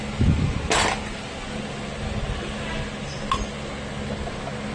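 Two sharp metallic clinks, a loud one about half a second in and a lighter one a few seconds later, as metal parts of a water temperature sender and its hose adapter are knocked while being fitted, over a steady low hum.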